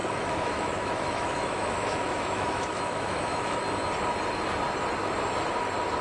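Gear hobbing machine running, its hob cutting teeth into a gear blank: a steady, even mechanical noise with a faint steady whine.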